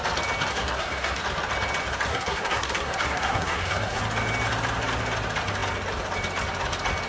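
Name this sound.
reversing alarm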